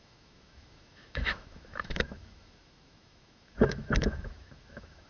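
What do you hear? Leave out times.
Several short, sharp knocks and thumps in clusters.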